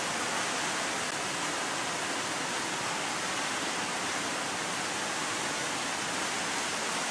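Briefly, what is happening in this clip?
Waterfall pouring over rock ledges: a steady rushing of water that does not change.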